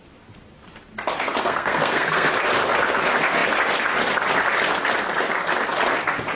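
Audience applauding: it breaks out about half a second in after a brief quiet, holds steady, and tapers off near the end.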